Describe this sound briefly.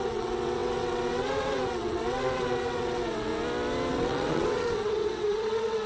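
Brushless motors and propellers of a 230 mm FPV racing mini quadcopter whining loudly in flight. The pitch swoops up and down again and again with throttle changes.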